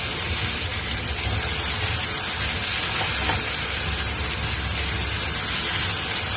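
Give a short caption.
Chicken pieces and sliced onions sizzling steadily in a nonstick frying pan on a gas burner, with a wooden spatula stirring and turning them, over a low steady rumble.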